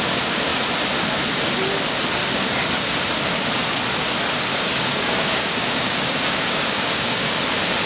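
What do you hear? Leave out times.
Waterfall pouring into its plunge pool: a loud, constant rushing noise that stays level throughout. A thin, high, steady whine runs above it.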